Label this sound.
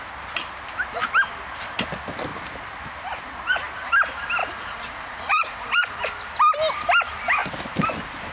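dog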